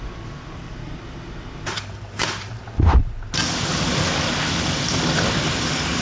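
A few sharp knocks and a heavy thump, then French fries deep-frying in a wok of hot oil: a steady, loud sizzle from about three and a half seconds in.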